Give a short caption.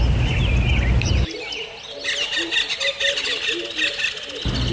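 Nature ambience with birds chirping and calling.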